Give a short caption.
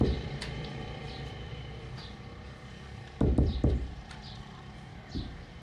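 Carved wooden ajrak printing block struck by hand onto layered cloth on the printing table, giving dull thumps.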